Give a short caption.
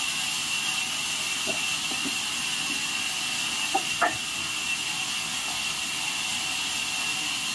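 Large vertical band sawmill running with a steady high whine.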